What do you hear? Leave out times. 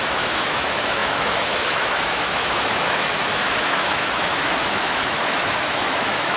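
A loud, steady rushing hiss with an even high-pitched band on top.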